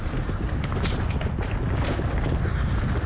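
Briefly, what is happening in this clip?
Wind rushing over a helmet-mounted GoPro's microphone during a fast mountain-bike descent on a dirt trail. Scattered knocks and rattles come from the bike and tyres going over bumps.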